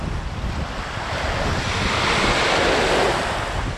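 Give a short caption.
Small waves lapping and washing up on a sandy shoreline.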